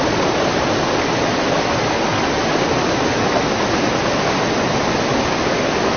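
Water rushing steadily over rocks in a stream.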